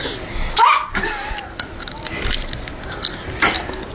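Short non-speech vocal sounds: a loud, sharp cry about a second in, then brief breathy noises and a few light knocks.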